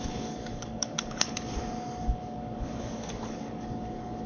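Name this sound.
hand tools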